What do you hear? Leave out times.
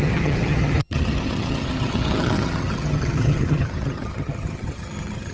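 Car cabin noise while driving on an unpaved dirt road: a loud, steady low rumble of tyres and engine.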